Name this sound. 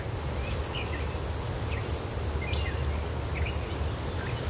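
insects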